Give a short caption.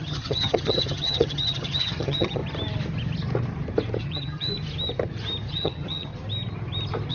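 Ducklings peeping.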